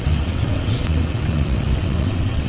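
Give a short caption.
A steady low rumble.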